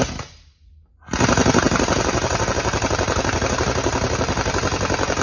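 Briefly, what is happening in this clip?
Air impact wrench hammering on the bolts of a truck leaf spring's bolted bracket, in long runs.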